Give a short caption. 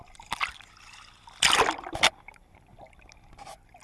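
Water splashing and sloshing in loud irregular bursts around the submerged wakeboarder, with bubbling between them.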